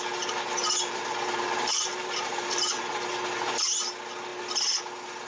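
Atlas lathe running with a steady hum while a high-speed-steel tool on a ball-turning attachment is swung across the end of the spinning stock. It cuts a scraping hiss about once a second, forming a radius on the end of the shaft.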